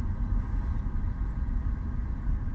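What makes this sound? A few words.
rocket engine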